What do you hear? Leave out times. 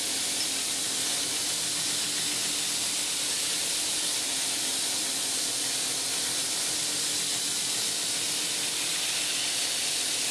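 Belt grinder with a 240-grit belt running steadily: a loud, even hiss over a faint motor hum.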